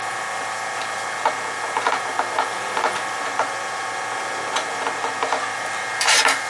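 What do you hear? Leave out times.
Scattered light metal clicks and taps as small set screws are handled and threaded into the tapped holes of a homemade metal fly cutter body, over a steady hum.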